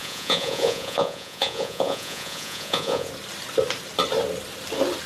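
Sliced onions sizzling in hot oil in a wok as they are sautéed soft, while a metal spatula stirs them, scraping and clicking against the pan in irregular strokes.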